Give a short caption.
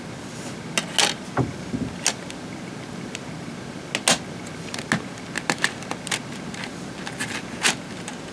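DVD discs being handled and pried off the hub of a plastic disc case: about ten sharp plastic clicks and snaps, spaced irregularly.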